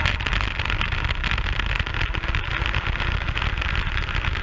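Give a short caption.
Racing kart engine running hard through a lap, heard from a camera mounted on the kart, with a steady low rumble and rushing noise and no let-up.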